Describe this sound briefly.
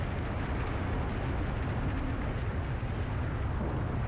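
Wind rushing over the microphone of a moving motorcycle. Under it, a Yamaha MT-03's 300 cc two-cylinder engine is running at road speed. The noise stays steady and loud.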